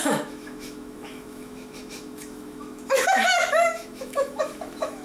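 A short falling groan of disgust, then about three seconds in a burst of laughter that breaks into choppy giggles and trails off, over a faint steady room hum.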